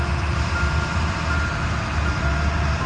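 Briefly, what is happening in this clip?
Emergency vehicles, a ladder fire truck among them, rolling slowly past: a steady low engine rumble, with short high beeps sounding on and off.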